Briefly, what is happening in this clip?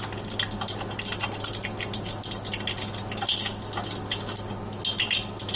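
Hot mineral oil at about 160 °C in a steel saucepan.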